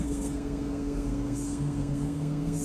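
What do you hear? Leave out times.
Steady road and engine noise inside a moving vehicle, with a constant hum.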